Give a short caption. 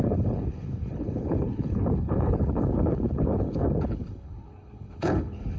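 Boot lid of a Toyota Vios sedan being shut.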